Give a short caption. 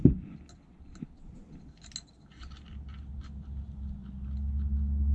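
Cordless DeWalt impact driver hammering out the screws of a BMW K100 alternator housing.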